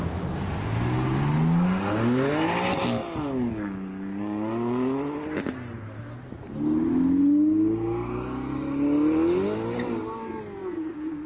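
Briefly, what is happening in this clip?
Performance car engines accelerating hard away, revving up, the pitch climbing and dropping again and again.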